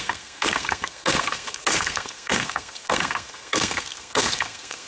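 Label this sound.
hand saw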